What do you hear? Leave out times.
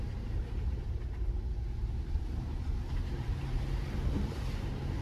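A Jeep's engine runs as it crawls along a rough off-road trail.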